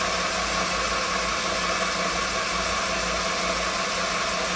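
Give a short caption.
Vertical milling machine running steadily with an end mill in the spindle: an even motor hum with a steady whine over it, unchanging throughout.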